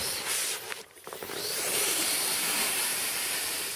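Air hissing out of the open deflation valve of an Exped SynMat UL 7 inflatable sleeping pad as it is rolled up tight to squeeze the air out, with the pad's fabric rubbing. The rush of air strengthens just after a second in, rising in pitch, and tapers off near the end.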